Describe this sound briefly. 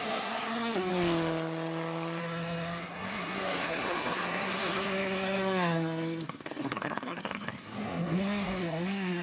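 Rally cars, including a Mitsubishi Lancer Evolution and a Ford Fiesta WRC, driven flat out past the camera one after another on a gravel stage. Their engines rev hard, with the pitch climbing and dropping again and again through gear changes and lifts, over the hiss of tyres on gravel.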